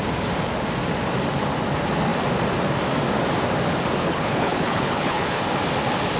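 Ocean surf: a steady, continuous wash of breaking waves with no distinct single crashes, slightly louder in the middle.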